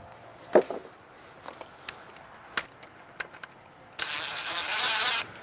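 Cordless DeWalt impact driver running for about a second near the end, driving a 3-inch screw into an angled pocket hole in a pine board and stopping partway so the screw is not sent all the way. A few light clicks of handling come before it.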